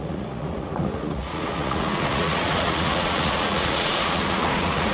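A Jeep ploughing through a muddy trail puddle: its engine runs low underneath while, from about one and a half seconds in, a rush of splashing water swells as the tyres push through, loudest around four seconds in.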